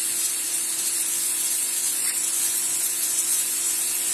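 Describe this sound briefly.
Raider RD-PHC02 1800 W electric pressure washer running, its water jet spraying onto paving tiles: a steady hiss of spray over a constant motor hum.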